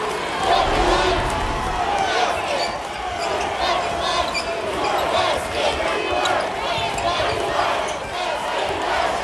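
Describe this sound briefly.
Arena crowd noise from the stands around a hardwood basketball court, with a ball being dribbled and many short, high sneaker squeaks from players moving on the floor.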